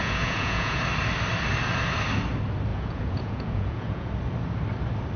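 A steady hiss that starts abruptly and cuts off about two seconds later, over a low steady hum.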